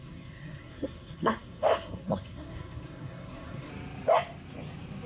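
A dog barking in short single barks: a quick run of three about one and a half seconds in, then two more spaced out toward the end.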